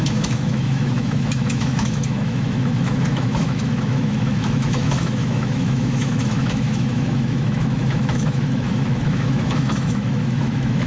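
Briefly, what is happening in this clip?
Steady, loud rumble from under a moving diesel railcar: the wheels running on the rails together with the running gear, with irregular sharp clicks and knocks from the track.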